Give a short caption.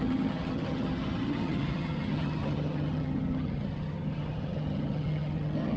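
Dirt bike engine running while riding.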